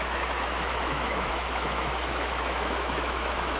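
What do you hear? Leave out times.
A small stream rushing over rocks in a shallow riffle, a steady, even wash of water.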